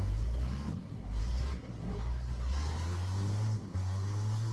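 Mercedes-Benz Unimog truck's diesel engine revving hard under load as the truck works nose-down through a mud hole. Its pitch climbs steadily, with brief drops in revs about a second in, around two seconds and just before the end.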